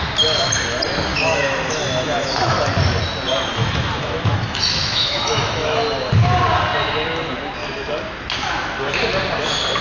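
Table tennis balls clicking off tables and paddles, many short high-pitched ticks at uneven spacing from more than one table at once, mixed with a few dull thumps, the loudest about six and a half seconds in.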